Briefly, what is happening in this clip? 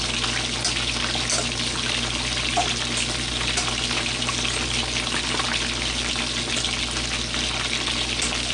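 Chicken leg quarters frying in hot oil.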